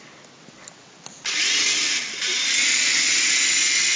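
Execuheli Propel toy coaxial RC helicopter's small electric motors and twin rotors spinning up about one and a half seconds in, a steady high whir, briefly dipping then holding as the throttle is applied with the helicopter held in the hand.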